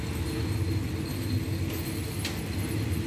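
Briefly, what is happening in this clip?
Passenger train coaches rolling slowly along the track with a low, steady rumble.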